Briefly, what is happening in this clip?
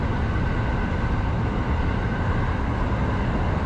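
Kintetsu 7000 series electric train running steadily through a tunnel, heard from inside at the front: continuous wheel-on-rail rumble with a faint steady whine over it.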